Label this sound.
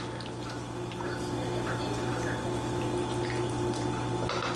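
spatula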